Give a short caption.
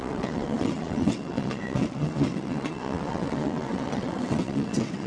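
First ScotRail Class 158 diesel multiple unit running past at low speed, its diesel engine under power and its wheels clattering over rail joints and pointwork.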